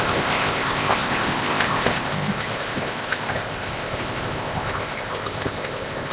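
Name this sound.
water waves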